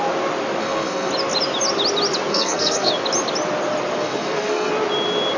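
Mountain stream rushing steadily over rocks, with a bird giving a quick run of high, falling chirps from about a half to three seconds in. A soft bamboo flute (suling) plays long held notes underneath.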